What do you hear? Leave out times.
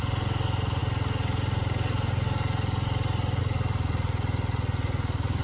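Honda Rubicon 500 ATV's single-cylinder four-stroke engine running at a steady, even pace while riding, a constant low drone with no changes in speed.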